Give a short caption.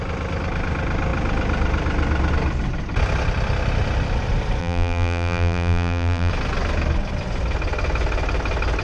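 New Holland TN70DA diesel tractor engine running with a steady, even rhythm, heard partly from inside the cab.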